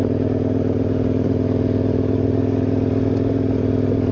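KTM 1090 Adventure R's V-twin engine idling steadily, with an even, unchanging note.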